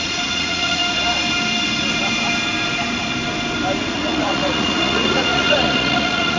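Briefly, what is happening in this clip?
ICE 3 high-speed electric trainset pulling out.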